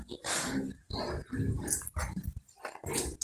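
Pigs grunting in a quick series of short, rough grunts, about two or three a second.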